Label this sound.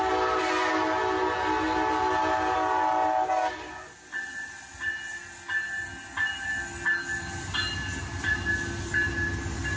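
passenger train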